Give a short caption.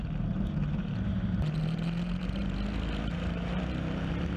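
Stock car engine running hard under racing, heard on board the car.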